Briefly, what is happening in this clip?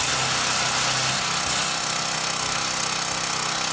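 Small gas engine of a CountyLine log splitter running steadily.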